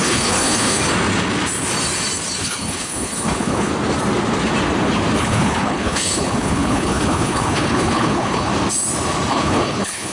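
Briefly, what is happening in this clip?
Freight train of tank cars rolling past close by: steady wheel-on-rail noise, with a thin wheel squeal that fades in and out several times.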